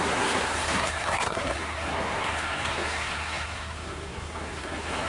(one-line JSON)
{"title": "Saltdean, East Sussex, UK - Saltdean shoreline", "date": "2015-04-08 10:36:00", "description": "Standing on a rock in the water, at the point where the waves were breaking on the shore, and facing down the beach so that waves approach form the left and fade away from the right.\n(zoom H4n internal mics)", "latitude": "50.80", "longitude": "-0.04", "altitude": "3", "timezone": "Europe/London"}